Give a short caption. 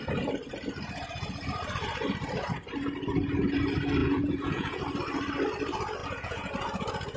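Tractor diesel engine running steadily under load while pulling a cultivator through dry soil. A strong steady hum comes and goes over the engine noise.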